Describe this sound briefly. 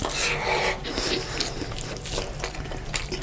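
Wet squelching and smacking of a bare hand mixing rice into chicken curry on a steel plate, many small wet clicks in a row.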